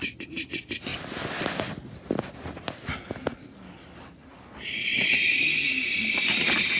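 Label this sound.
toy train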